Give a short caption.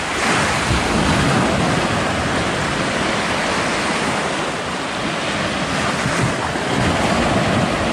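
Small Mediterranean waves breaking and washing up a sandy shore.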